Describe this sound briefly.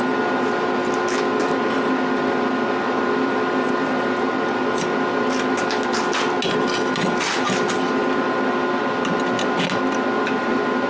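Small metal tools and steel stock clicking and tapping on a workbench as a steel rule and combination square are handled, over a steady machine hum.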